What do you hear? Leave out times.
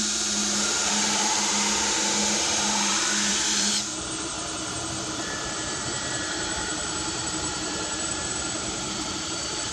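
Belt grinder running, with a Damascus steel knife blade held against the belt to grind in the bevels.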